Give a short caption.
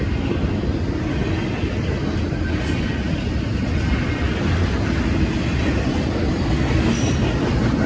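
Double-stack intermodal container train rolling past: a loud, steady rumble of the well cars' wheels on the rails.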